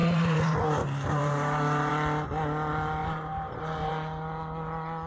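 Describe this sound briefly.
Hillclimb race car engine running hard as the car climbs past.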